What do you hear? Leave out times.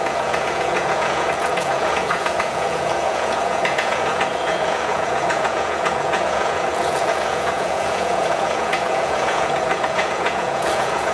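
Electric meat grinder running steadily, its auger grinding chocolate wafers and pressing them out through the cutting plate.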